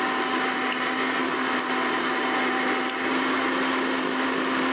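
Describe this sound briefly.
Zunvolt 750-watt mixer grinder motor running, grinding ginger, garlic and spices into a masala paste.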